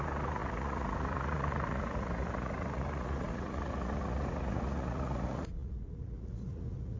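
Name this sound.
engine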